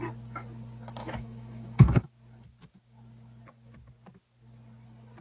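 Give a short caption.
Scattered clicks from a computer keyboard and mouse over a steady low electrical hum.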